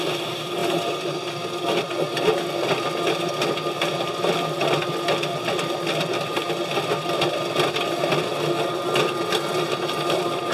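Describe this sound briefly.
Drum chicken plucker running: its motor hums steadily while a scalded bird tumbles against the rubber plucking fingers on the spinning plate, with constant clattering knocks and a hose spraying water into the drum.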